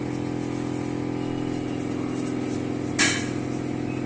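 Steady low machine hum made of several even, level tones, like a motor or fan running, with one brief noisy rustle about three seconds in.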